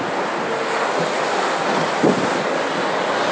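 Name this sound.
reversing alarm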